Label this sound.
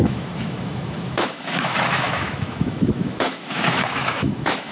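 rifle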